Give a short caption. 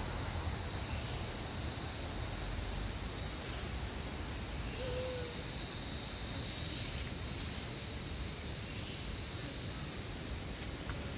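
Steady, high-pitched drone of a forest insect chorus that runs on without a break.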